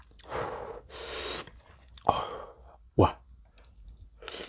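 A man breathing in sharp hissing breaths while eating extremely spicy stir-fried noodles, with two sharp clicks in the middle and a slurp of noodles near the end.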